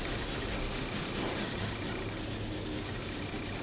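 A highlighter marker scribbled back and forth on paper in quick, even strokes, its felt tip rubbing across the sheet as hair is colored in.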